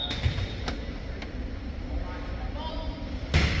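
A referee's whistle blows briefly at the start over the murmur of a gym, then a hand strikes a volleyball for a serve with a sudden thump shortly before the end.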